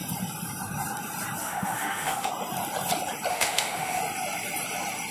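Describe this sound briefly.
Steady road and engine noise inside a moving car's cabin, a low hum under a hiss.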